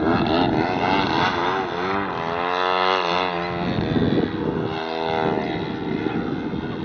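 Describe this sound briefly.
Extreme Flight Extra radio-controlled aerobatic plane flying overhead.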